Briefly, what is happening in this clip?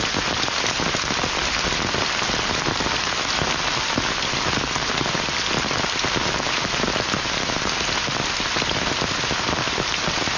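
Heavy rain falling steadily on flooded rice paddies and foliage: a dense, even hiss of countless drops that doesn't let up.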